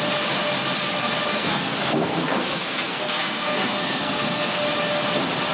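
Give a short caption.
Sawmill headrig working a log: a loud, continuous hissing din of the saw and its carriage machinery, with scattered knocks and clanks as the log and sawn boards move on the carriage and rollers.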